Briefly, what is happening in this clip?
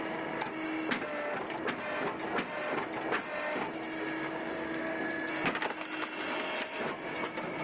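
Japa 365 Pro firewood processor running off a John Deere 2038R tractor's PTO with a steady hum, while wood cracks and snaps as a tough log is forced through the splitting knife.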